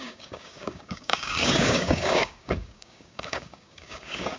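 Cardboard mailer being torn open and handled: a loud ripping, crunching rustle about one and a half seconds in that lasts about a second, then scattered scrapes and taps of the cardboard.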